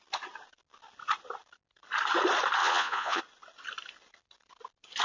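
Shallow muddy water splashing and sloshing in irregular bursts as a round basket-sieve is scooped through it and lifted. The longest splash starts about two seconds in and lasts over a second, with another short one near the end.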